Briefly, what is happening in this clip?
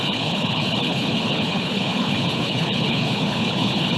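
Steady rushing noise of wind, rain and surf, unbroken and even in level throughout.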